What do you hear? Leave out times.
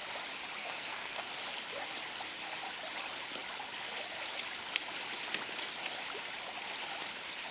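A stream running steadily.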